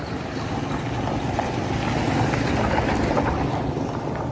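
A motor vehicle passing on the road, its noise swelling and then fading, with a few light rustles from leaves being picked.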